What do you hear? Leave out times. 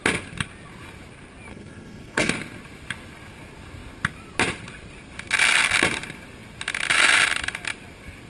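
Aerial firework shells bursting: sharp bangs at irregular intervals, well over a dozen.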